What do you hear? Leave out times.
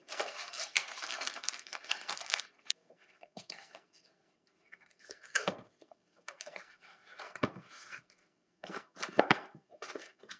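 Plastic shopping bag and product wrappers crinkling and tearing as purchases are unpacked, in irregular bursts with short pauses.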